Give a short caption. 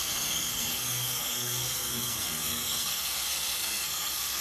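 Brazing torch flame hissing steadily as it heats a copper refrigerant line joint.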